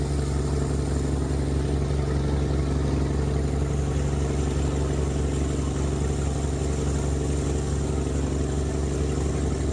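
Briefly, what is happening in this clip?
A boat's engine running steadily, heard from on board.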